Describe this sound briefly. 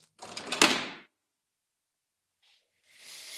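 A loud, sharp thump with a short fading tail.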